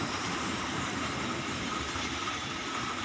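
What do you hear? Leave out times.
A diesel-hauled State Railway of Thailand passenger train rolls past close by on the adjacent track, its coaches' wheels rattling over the rails with a high squeal.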